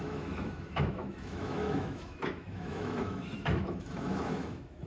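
Weight stack of a leg press machine clunking down with each repetition: four sharp knocks at uneven intervals of about a second to a second and a half, over low room noise.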